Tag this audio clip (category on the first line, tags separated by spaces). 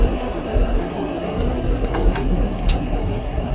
Soundscapes > Indoors
AMBIANCE NOISY RAILWAY SOUNDSCAPE TRAIN